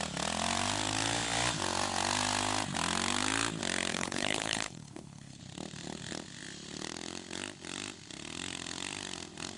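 Single-cylinder KTM dirt bike engine close by, revving with its pitch rising and falling several times. About halfway through the sound drops off sharply to quieter, more distant dirt bike engines riding through sand, with gusty noise.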